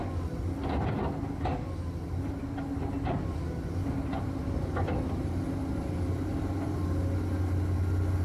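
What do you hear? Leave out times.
Komatsu PC210 hydraulic excavator's diesel engine running.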